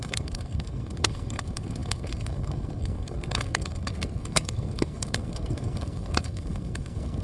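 Crackling fire: a steady low rumble with irregular sharp pops and snaps. It cuts out for a split second at the very start.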